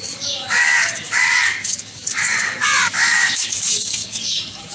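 A crow cawing four times in two quick pairs of harsh calls. Soft dry crackles follow as garlic skin is peeled by hand.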